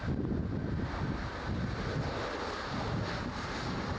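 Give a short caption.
An Airbus A330-300's Rolls-Royce Trent 700 jet engines at takeoff power as the airliner accelerates down the runway.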